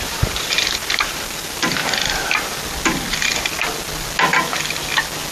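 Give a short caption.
Hand ratchet wrench clicking in short irregular runs as it is swung back and forth on a rusted spark plug core in a 1924 Fordson Model F's cylinder head, the core starting to come loose.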